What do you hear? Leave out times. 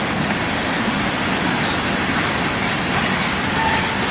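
Freight train of covered hoppers and boxcars rolling past close by, a steady rumble of steel wheels on rail.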